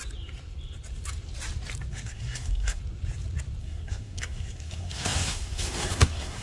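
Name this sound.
forest litter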